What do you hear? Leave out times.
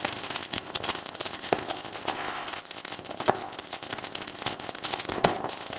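Ground fountain fireworks hissing as they spray sparks, with many sharp crackles and pops.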